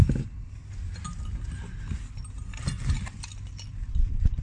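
Parts being handled in a cardboard box: plastic wrapping rustling, with irregular knocks and light metal clinks, the loudest knock just after the start.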